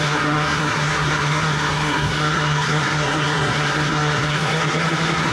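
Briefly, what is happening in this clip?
Outboard motor running steadily at speed, pushing a small boat along, with the rush of water and wind over the boat.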